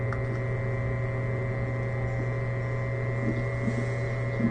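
Steady electrical hum with a thin high whine above it, unchanging throughout.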